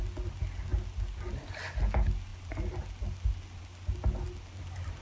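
Felt-tip marker writing on a paper pad: a string of short, uneven scratching strokes and light ticks as letters are written.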